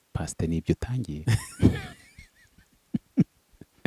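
A man talking, then breaking into a brief laugh about one and a half seconds in, after which it goes quiet apart from a few faint clicks.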